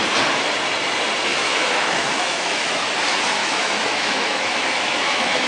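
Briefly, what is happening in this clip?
Steady mechanical din of a packaging line running: roller conveyors, a box lift and carton machines.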